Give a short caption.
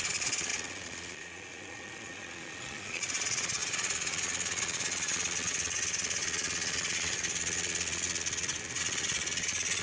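Scroll saw's reciprocating blade cutting curves in a thick board, a steady buzzing rasp that drops quieter for a few moments several times as the cut eases off.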